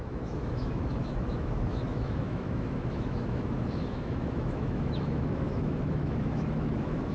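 Steady low outdoor background noise with faint, scattered short bird chirps.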